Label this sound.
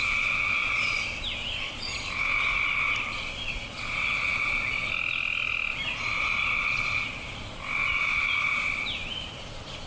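frog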